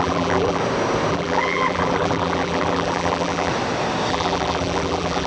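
Steady, loud rushing noise with a fluctuating low rumble. About one and a half seconds in comes one short, high, rising-and-falling call.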